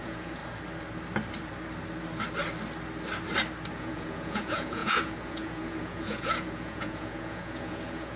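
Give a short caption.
Kitchen knife cutting raw chicken thigh on a plastic cutting board.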